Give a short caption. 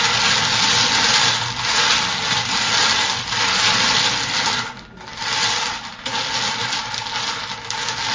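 Wooden bingo balls tumbling and clattering inside a hand-cranked wire-cage bingo drum as it is turned.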